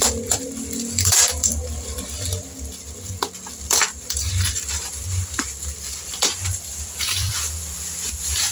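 Packing tape being peeled and ripped off a parcel, with the black plastic wrapping rustling and crinkling as it is handled and unrolled. A few short sharp rips, the loudest about a second in, with softer rustling toward the end.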